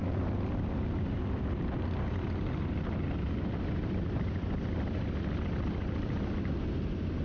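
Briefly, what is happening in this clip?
Motorcycle engine running steadily at cruising speed, with wind rushing over the microphone.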